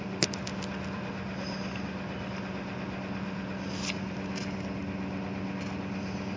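Steady low machine hum, with a few sharp clicks on top: the loudest about half a second in, another near four seconds.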